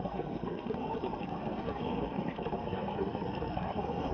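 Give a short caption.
Scuba diver breathing through a regulator underwater.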